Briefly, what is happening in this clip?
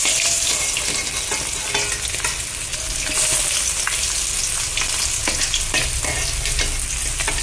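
Pieces of fish sizzling as they fry in hot oil in a metal kadai, with a metal spatula scraping and clicking against the pan as the pieces are turned and lifted out.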